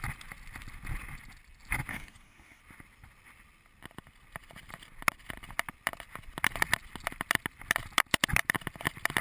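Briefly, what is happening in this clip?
Mountain bike ridden fast downhill on a dirt trail: wind buffeting the microphone, tyres rumbling and the bike rattling.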